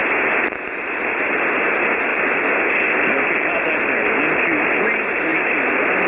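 Ham radio receiver on 40-metre single sideband: steady hiss and static squeezed into the narrow voice band, with a weak voice faintly heard under the noise.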